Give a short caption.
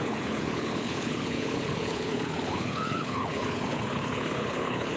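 Quad bike (ATV) engines running and revving, pitch rising and falling.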